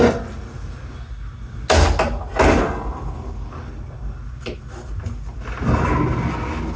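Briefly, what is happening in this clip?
Wooden folding attic ladder being folded up and swung into its ceiling hatch: three sharp wooden knocks, the last two close together.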